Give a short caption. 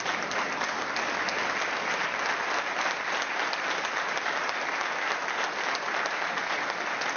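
Audience applauding.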